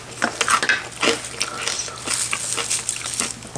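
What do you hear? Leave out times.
Close-up eating sounds: a person biting and chewing crisp raw vegetables.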